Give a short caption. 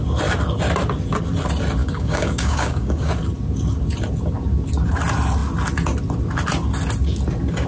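Close-miked mouth biting and crunching hard ice, with irregular sharp crunches, clusters of chewing and some scraping between bites. A steady low hum runs underneath.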